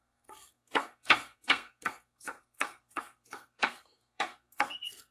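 Kitchen knife chopping dill pickles on a wooden cutting board: a steady run of sharp knife strikes on the wood, about three a second.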